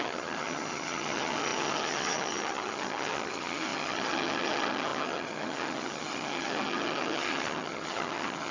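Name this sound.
freight train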